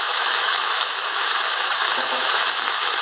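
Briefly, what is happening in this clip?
Chicken and cream corn sizzling steadily in a hot wok, an even hiss with no break.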